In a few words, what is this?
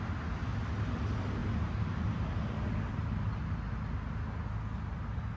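ambient noise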